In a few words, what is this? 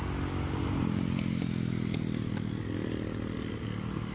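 vehicle engine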